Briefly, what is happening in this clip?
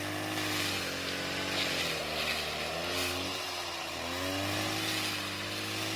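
Backpack brush cutter's small petrol engine running at high speed while cutting thick, tall grass, its pitch dipping a few times under the load and picking up again.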